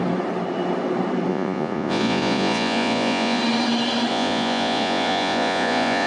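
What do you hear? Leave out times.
A train running through the station, a continuous rumble with steady tones.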